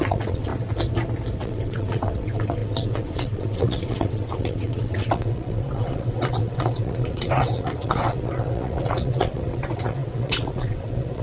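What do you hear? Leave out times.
Close-miked chewing and biting of karaage (Japanese fried chicken) dressed with mentaiko mayonnaise.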